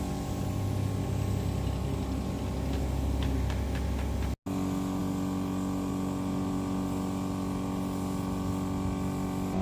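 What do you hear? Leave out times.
Small engine-driven air compressor running steadily, feeding a spray gun that hisses as it sprays brown lacquer onto a wooden chair.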